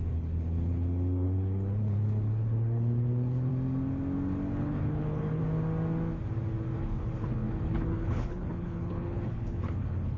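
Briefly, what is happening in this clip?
Toyota GR Yaris's turbocharged 1.6-litre three-cylinder engine heard from inside the cabin under hard track driving, revving up to near 7000 rpm at full throttle, its pitch climbing and dropping sharply at gear changes, with spells off the throttle where the pitch falls away.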